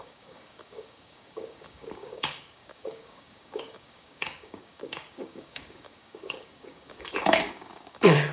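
A mouth rinse being swished around inside closed cheeks in short, soft, wet squelches, then spat out into a sink in two loud bursts near the end.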